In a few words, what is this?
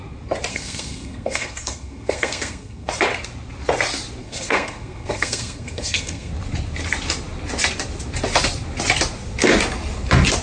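footsteps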